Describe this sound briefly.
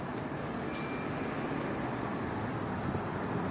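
Steady noise of road traffic.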